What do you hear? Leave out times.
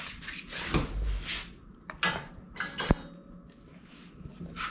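Scattered light clinks and knocks of tableware on a dining table.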